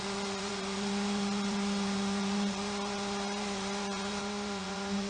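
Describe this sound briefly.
Haas CNC mill spindle driving a small end mill through an adaptive roughing pass, cutting a pocket in a knife blade blank.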